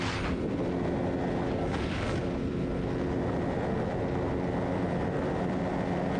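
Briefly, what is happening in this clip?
Single-cylinder 150-class motorcycle engine held at top speed, a steady high-revving note under wind rush.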